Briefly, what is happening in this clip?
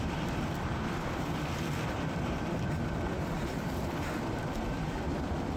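A vehicle driving slowly over lake ice, with a steady low engine and tyre rumble and a few faint ticks.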